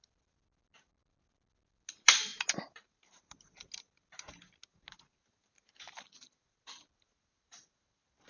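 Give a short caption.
Plastic tarp rustling and crinkling in repeated bursts as it is folded and pulled into place.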